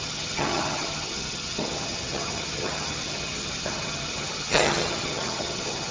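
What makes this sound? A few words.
room ambience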